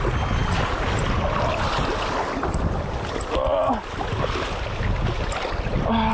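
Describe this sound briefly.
Wind buffeting the microphone over fast-flowing river water, with a hooked trout splashing and thrashing at the surface close in.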